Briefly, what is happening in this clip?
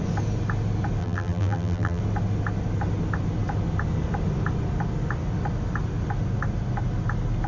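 Inside the cab of a Scania R450.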